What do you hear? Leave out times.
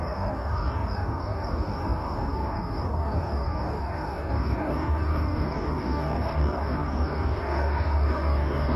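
Crickets chirping in a steady high, pulsing trill over a low, continuous background rumble.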